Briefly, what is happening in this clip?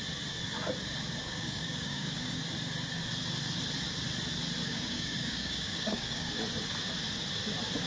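Steady, high-pitched insect chorus, with a few faint short squeaks over it.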